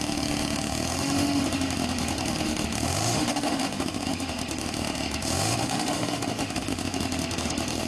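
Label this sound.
motorcycle engine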